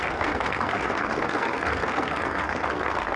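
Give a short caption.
Audience applauding, many people clapping at once, steady throughout.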